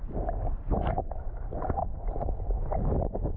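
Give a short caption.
Lake water sloshing and gurgling around a submerged camera: a muffled, churning underwater rumble with scattered small clicks.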